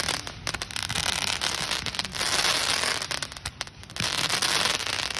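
146-shot brocade crown firework candle firing shot after shot: spells of crackling hiss about a second long, four or so, with short dips between them.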